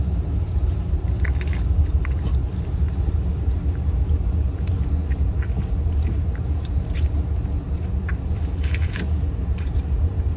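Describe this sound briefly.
A steady low hum, with a few faint crunches and clicks as a blue-tongued skink bites and chews a quail egg, cracking the shell.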